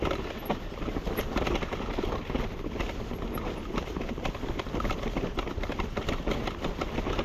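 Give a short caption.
Electric mountain bike rattling down a rough, rutted trail: a steady rumble of tyres over rock and ruts, with fast, irregular knocking from a loose frame-mounted pump.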